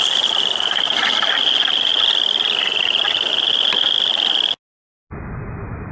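A chorus of boreal chorus frogs trilling: a dense, high, pulsing trill with a few short clicks mixed in, and one sharp click about three and a half seconds in. It cuts off abruptly about four and a half seconds in, and a faint, different background follows.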